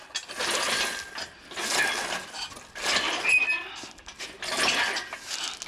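Steel engine hoist being pushed along on its casters, its frame clanking and its wheels scraping over concrete in uneven surges about once a second; the casters are not rolling well.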